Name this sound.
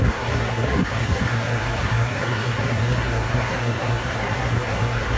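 ferry engine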